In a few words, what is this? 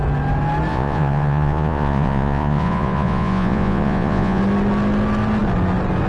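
car engine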